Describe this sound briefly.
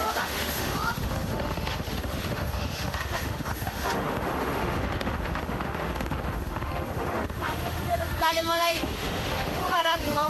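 Wind buffeting the microphone and a motorbike engine running while riding, a steady loud rush with a low rumble underneath.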